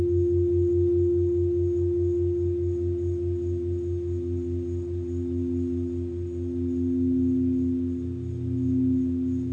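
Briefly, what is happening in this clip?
Crystal singing bowls sounding long, steady tones that pulse slowly in loudness as they are played with a mallet.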